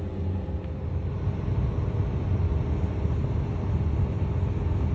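Steady low rumble with a faint hiss over it, even throughout, with no distinct events.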